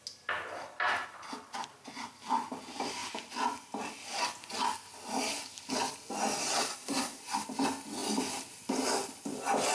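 A spatula scraping around a kadhai as semolina is stirred and roasted in hot ghee, in short rasping strokes about twice a second.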